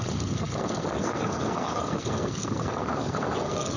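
Steady rush of wind on the microphone mixed with the running of a motorcycle and its tyre noise while riding along a road.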